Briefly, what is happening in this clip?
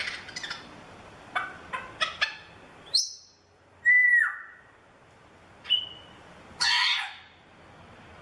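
African grey parrot calling and mimicking: a rasping squawk, a quick run of clicks.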